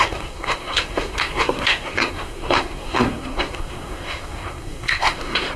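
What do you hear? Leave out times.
Close-up chewing and crunching of mutton biryani with raw red onion, eaten by hand.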